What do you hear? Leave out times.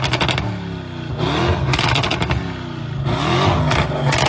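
Straight-piped, decatted 4.0 twin-turbo V8 of a 900 hp Audi RS7 C8 being blipped again and again, each rise in revs falling back.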